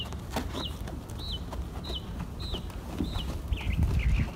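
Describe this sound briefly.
A bird chirping.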